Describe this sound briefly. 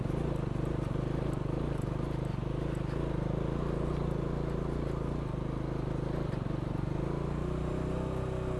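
Bajaj Dominar 400's single-cylinder engine running steadily as the motorcycle rides a rough gravel track.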